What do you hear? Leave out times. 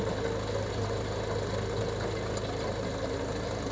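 Indo Farm tractor's diesel engine running steadily while the tractor pulls a rotavator through dry soil.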